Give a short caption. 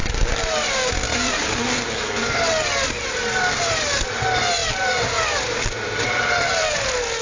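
A string of 2011 Formula One cars with 2.4-litre V8 engines going past one after another at high revs. Each car's engine note drops in pitch as it goes by, in overlapping waves.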